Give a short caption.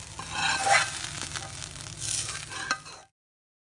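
Hot oil and fried onions sizzling as they are tipped into a pot of mutton paya gravy, in two loud stretches.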